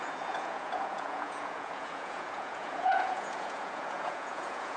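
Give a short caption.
Brussels STIB T2000-series low-floor tram rolling round a curve on street track, a steady running noise.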